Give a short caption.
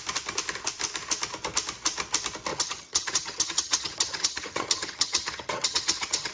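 1954 Hermes Rocket portable typewriter being typed on quickly and steadily: a fast, even run of keystrokes.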